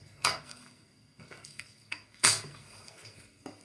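Wet squelching and slapping of raw chicken pieces being worked by hand in marinade in a metal baking tray. There are two sharper wet slaps, about half a second and two and a half seconds in, with softer squishes between.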